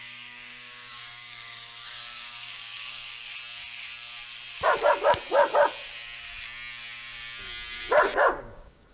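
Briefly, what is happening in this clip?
Electric hair clippers buzzing steadily.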